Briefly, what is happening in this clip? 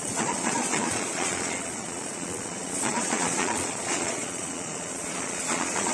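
Automatic partition assembly machine for corrugated cardboard dividers running.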